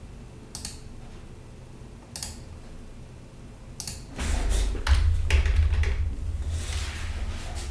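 Three single computer mouse clicks about a second and a half apart, then a fast run of keystrokes on a computer keyboard with dull thuds beneath, from about halfway through nearly to the end.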